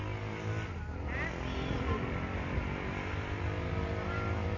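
Car engine and road noise heard from inside the cabin while riding, a steady low rumble. A brief high voice sounds about a second in.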